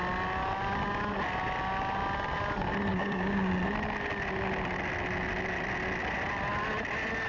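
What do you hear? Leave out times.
Modena KZ 125 two-stroke shifter kart engine at racing speed. Its pitch climbs in runs of short rising steps as it goes up through the gears.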